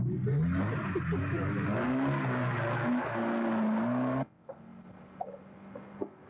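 Rally car engine revving hard and climbing in pitch through the gears as the car accelerates away, with a loud hiss of tyre and exhaust noise. About two-thirds through the sound cuts off abruptly, leaving a faint engine and a few clicks.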